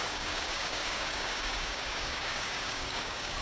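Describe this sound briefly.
Rushing water and wind from a choppy inlet, with a single Mercury outboard on a Boston Whaler running at speed through the chop. The engine's hum comes through faintly over the steady rush of wind and water.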